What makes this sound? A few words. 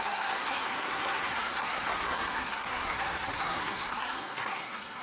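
applause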